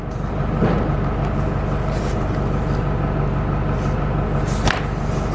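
An engine running steadily, with one sharp click about five seconds in.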